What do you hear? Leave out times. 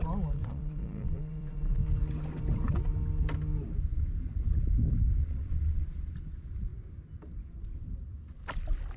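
Wind on the microphone and water around the hull of a bass boat.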